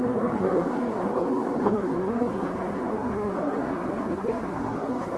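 Outboard motors of a sport-fishing boat running steadily under throttle as the boat is brought around, a constant engine hum. Its pitch drops slightly about two and a half seconds in.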